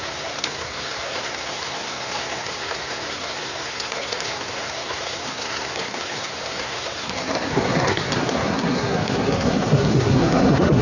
Hailstorm and thunder. sony ms mic